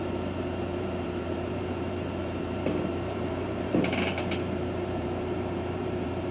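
Steady low machine hum with several constant tones, and a brief rustle or click about four seconds in.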